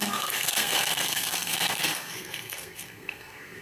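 Plastic sack crinkling and rustling as a hand digs compost-and-soil planting mix out of it, busiest in the first two seconds, then dying down.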